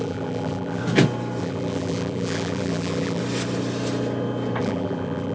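Hands gripping a machined steel part in a shop towel to unscrew it from its threaded arbor in the lathe chuck: faint rubbing and handling clicks, with one short knock about a second in, over a steady low hum.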